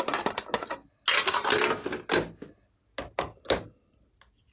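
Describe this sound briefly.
Clicks and crackly rustling from a small plastic lip gloss tube being picked up and opened.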